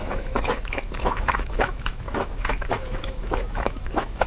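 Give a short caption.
Close-miked eating: a person biting and chewing a crunchy food.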